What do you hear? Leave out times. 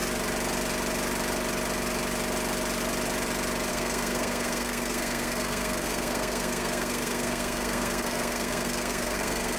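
Steady mechanical hum with several fixed tones over a hiss, unchanged through the scene cuts: the running noise of a film projector, picked up when the silent home movie was transferred, not the sound of the streetcars.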